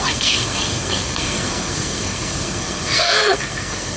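A faint whispering voice, then a loud, sharp breathy burst about three seconds in that cuts off suddenly.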